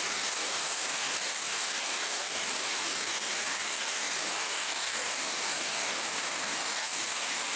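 Water pouring steadily over the lip of a low concrete river weir, a continuous rushing splash.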